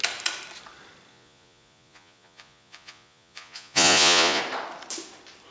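Umarex T4E HDS68 .68-calibre CO2 marker firing one shot about four seconds in: a sudden loud report that trails off over about a second and a half in a small room. A few faint clicks from handling the gun come before it.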